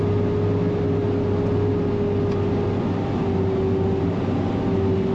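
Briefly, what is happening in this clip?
Dump truck's diesel engine running steadily under load, with a strong steady whine over it, while the raised bed and open tailgate spread a load of rock.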